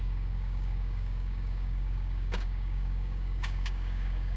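Off-road 4x4's engine idling steadily close by, with a few short clicks about two and a half and three and a half seconds in.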